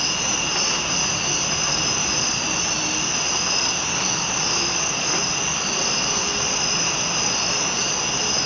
Soundscapes > Nature
Thundershower Compilation 94-5 25
A 93 minute compilation of thundershower audio recorded from my condo's deck. The first half hour is from last night (9/4/25). It was an early evening thundershower that had some wind driven rain. The rest of the audio was taken later that night (9/4-9/5/25) from a slow moving rain event that had mild imbedded thunderstorms. The audio mainly consists of rain, wind, cricket chirps, and occasional quiet thunder rumbles. A good deal of the recording has peaks and valleys as the rain kept alternating between showers and drizzle. Recorded with a Zoom H6 Essential recorder. Edited and mixed with AVS Audio Editor.
field-recording, rain, thunder, crickets, thunderstorm, nature, wind